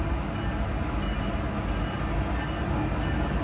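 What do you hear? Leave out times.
Union Pacific freight train's diesel locomotive rumbling loudly as it comes through.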